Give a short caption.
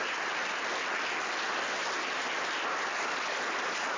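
Audience applauding.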